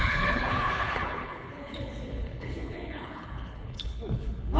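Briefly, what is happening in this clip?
Family badminton doubles rally in a large, echoing sports hall: a string of sharp racket-on-shuttlecock hits and footfalls, with sneakers squeaking on the wooden floor. Players' voices are heard a few times.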